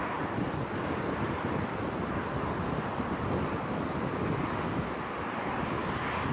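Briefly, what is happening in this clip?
Boeing 757-200 freighter's twin jet engines, a steady distant rumble as the aircraft flies away on final approach and lands, with wind buffeting the microphone.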